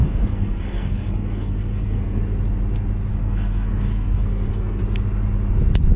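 Steady low engine hum, with a few sharp clicks from the climber handling the rigging rope and its hardware, the loudest near the end.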